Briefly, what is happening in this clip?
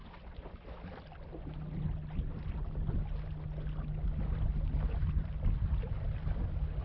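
Water rushing and slapping against the hull of a small sailboat under way, with wind buffeting the microphone.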